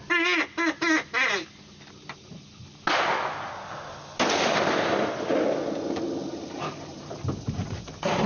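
A duck call blown in four short quacks, the last one dropping in pitch, followed by two shotgun shots about a second and a half apart, each leaving a long echoing tail.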